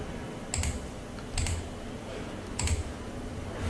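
Three faint clicks at a computer, about a second apart, over quiet room tone.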